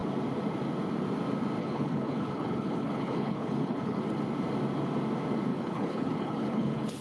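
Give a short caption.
Volvo WG64 crane truck's diesel engine running steadily, driving the hydraulics of its knuckle-boom crane as the boom and grapple move.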